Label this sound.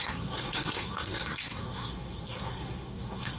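food packaging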